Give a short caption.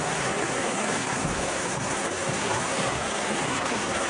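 Whitewater rapids rushing steadily around a kayak, with splashes of the paddle and wind buffeting the microphone.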